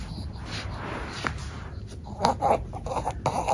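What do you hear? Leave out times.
A Shih Tzu playing with a cloth mouse cat-toy on carpet: scuffling and rustling as she shakes it, with her breathing.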